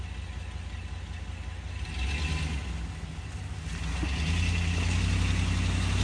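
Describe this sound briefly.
2012 Dodge Ram 1500 pickup truck engine idling.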